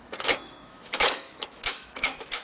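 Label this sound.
toy typewriter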